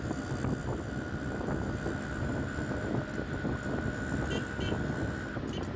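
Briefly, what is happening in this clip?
Engine and road noise of city traffic heard from a moving vehicle, with wind rumbling on the microphone.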